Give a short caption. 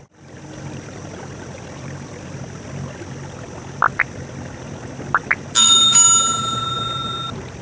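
Steady ambient noise of water and wind around a small boat at rest.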